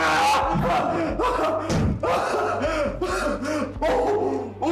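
Agitated voices shouting and crying out, overlapping, over a low steady drone.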